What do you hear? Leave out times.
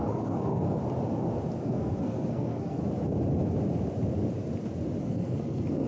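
Rolling thunder rumbling deep and low, slowly dying away.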